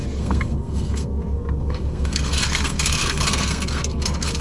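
Food being chewed with small soft crunches and rustles, over a steady low hum in the car cabin.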